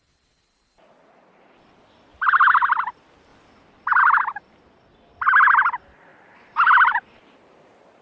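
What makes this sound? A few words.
bear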